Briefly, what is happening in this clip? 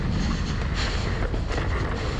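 Wind rushing over the microphone with a steady low rumble and many small irregular knocks and rattles, as from a camera carried along on a fast downhill run.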